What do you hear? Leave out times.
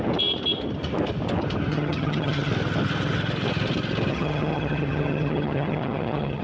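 Wind buffeting the microphone over the engine and road noise of an open vehicle being ridden along a highway.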